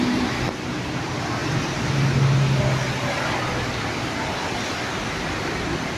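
Road traffic passing: a steady wash of car and motorbike noise, with one vehicle's engine hum swelling about two seconds in.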